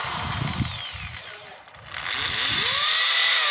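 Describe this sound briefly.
Corded electric drill boring holes into a concrete floor for plastic wall plugs.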